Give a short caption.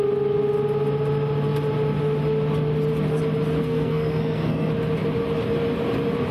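Embraer 195's GE CF34-10E turbofan engines heard from inside the cabin over the wing during taxi.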